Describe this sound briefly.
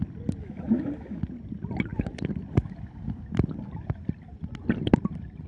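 Underwater sound of swimmers kicking and paddling: muffled churning water and gurgling bubbles, broken by many irregular sharp clicks and pops.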